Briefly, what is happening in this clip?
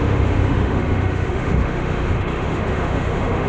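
Yezdi Scrambler's single-cylinder engine pulling from the rider's seat.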